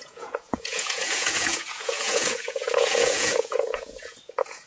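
Homemade blueberry comb raked through low blueberry bushes in several strokes a second or so long, its tines rustling through the leaves as berries patter into its hopper.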